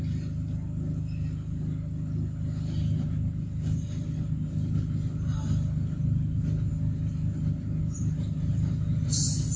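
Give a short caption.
A steady low rumble.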